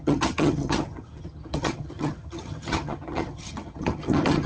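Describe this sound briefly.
A metre rule and 6 mm solar cable being pushed through the gap above wooden ceiling panels.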